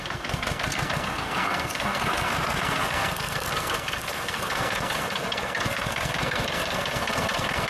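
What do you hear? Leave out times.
1960s Steyr tractor's diesel engine running, with an even beat of firing strokes and diesel knock.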